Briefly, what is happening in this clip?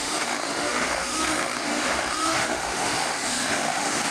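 Align T-Rex 700N nitro RC helicopter in flight, its two-stroke glow engine running at high speed.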